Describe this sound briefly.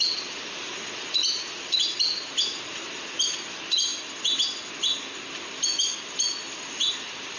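Recorded buff-banded rail calls: short, high squeaky notes in quick runs of two to four, repeated without a break over a steady hiss.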